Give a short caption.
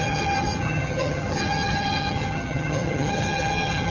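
Rail-laden freight cars rolling slowly past, wheels clicking over rail joints, with steady high squealing tones from the wheels.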